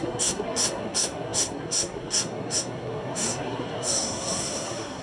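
Steam locomotive chuffing in a steady rhythm of about two and a half puffs a second, slowing and stopping a little after two and a half seconds in, followed by one longer hiss of steam about four seconds in.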